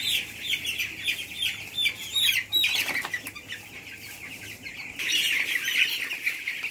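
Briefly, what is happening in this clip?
A flock of 13-day-old broiler chicks peeping: a dense chorus of short, falling cheeps.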